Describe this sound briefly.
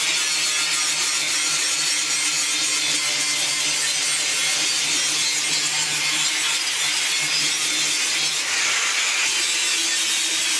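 Angle grinder grinding down a line of spot welds on steel sheet metal, the abrasive disc hissing steadily on the steel.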